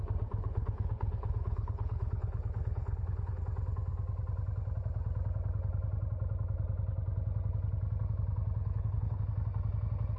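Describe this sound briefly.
Yamaha Virago 125's small air-cooled V-twin idling steadily through its stock, undrilled exhaust, with a deep even hum.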